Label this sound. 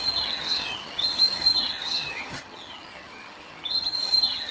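bird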